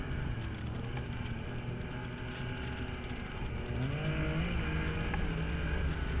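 Yamaha Nytro snowmobile's four-stroke triple running while riding. The engine revs up about four seconds in and holds the higher speed.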